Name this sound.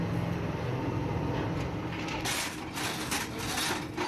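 metal clanking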